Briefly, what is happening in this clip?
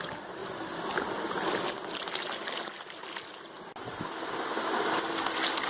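Milkshake being scooped with a steel cup and poured back into a large aluminium pot, the liquid splashing and trickling into the foam.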